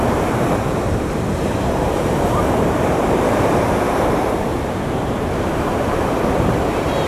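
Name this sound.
sea waves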